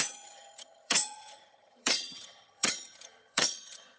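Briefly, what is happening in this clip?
Black-powder cartridge rifle fired rapidly at steel targets.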